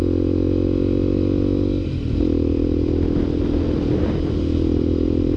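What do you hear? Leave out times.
Motorcycle engine running while riding along a dirt road, heard close up from the bike.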